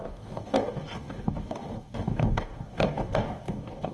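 Plastic door trim panel of a Ford F-250 being handled against the door as wiring is fed through it: faint rustling with a few light knocks and taps scattered through, the sharpest near the end.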